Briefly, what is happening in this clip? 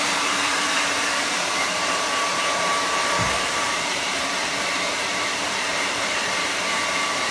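Hand-held hair dryer blowing steadily, a constant rushing hiss with a faint steady whine, as it dries a wet dog's coat.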